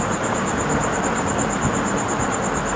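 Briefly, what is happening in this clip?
A cricket trilling: one steady, high-pitched chirr that goes on without a break, over a steady low hiss.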